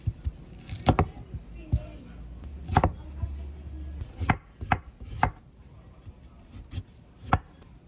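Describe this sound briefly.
Large kitchen knife peeling and cutting a raw sweet potato on a wooden cutting board: crisp cuts through the firm flesh and knocks of the blade on the board, at irregular intervals.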